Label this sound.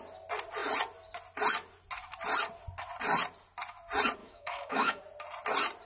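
file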